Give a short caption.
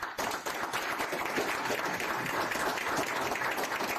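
Audience applauding.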